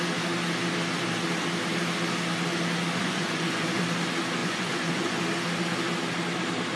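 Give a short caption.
Steady hum from a running fan-like household appliance, an unchanging low drone over an even hiss.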